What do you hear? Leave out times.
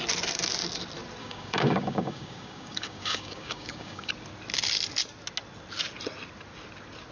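A knife cutting a watermelon on a wooden table, in separate short bursts of crunching, cracking and scraping with pauses between.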